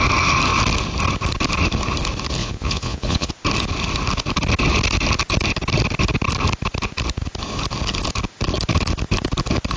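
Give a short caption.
Storm rain and wind hitting the camera, a dense crackly patter and scratching.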